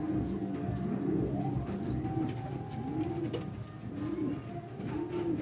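King pigeons cooing: a string of repeated coos, each rising and falling in pitch, about one a second.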